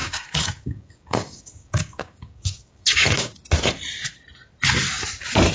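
Pages of a small glossy photo book being turned and handled: paper swishing and rustling in several short bursts, the loudest a little past halfway.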